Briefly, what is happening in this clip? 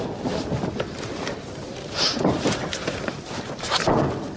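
Fight-arena ambience.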